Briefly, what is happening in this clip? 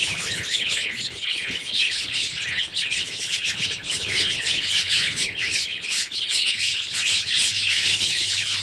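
A flock of small parrots, mostly budgerigars along with cockatiels and lovebirds, chirping and chattering continuously and overlapping.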